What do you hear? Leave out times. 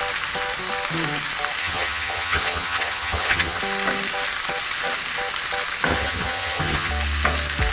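Egg fried rice sizzling steadily in a hot nonstick pan as a wooden spatula stirs and tosses it, with scattered small scrapes and taps of the spatula against the pan.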